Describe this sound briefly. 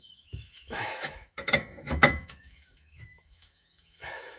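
Open-end wrench clinking against the nut of a threaded bearing-press tool as it is turned and refitted on the nut, drawing a front wheel bearing into the steering knuckle. The clicks are short and metallic, with a slight ring, and come in irregular bunches with quiet gaps between them.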